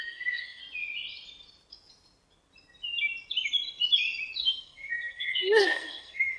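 Wild songbirds singing: a quick run of short whistled notes at varied pitches, pausing briefly about two seconds in, then going on. A brief voice sounds once, about five and a half seconds in.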